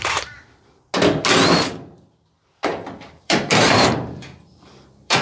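Cordless impact driver backing screws out of a clothes dryer's sheet-metal back panel, in five short bursts of rattling hammering.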